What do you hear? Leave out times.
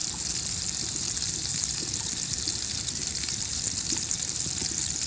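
Eggs frying in hot fat in a pan over a wood fire.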